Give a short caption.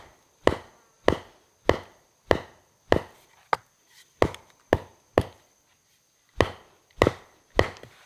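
A tool chopping wood.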